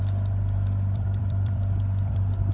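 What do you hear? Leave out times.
Motorboat engine running steadily with a low, even hum, a fast regular ticking over it.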